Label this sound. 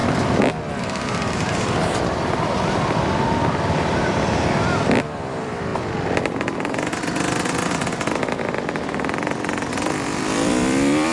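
motorcycle engine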